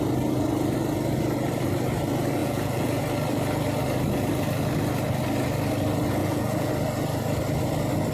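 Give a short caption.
TrailMaster MB200 mini bike's small single-cylinder four-stroke engine running steadily while riding.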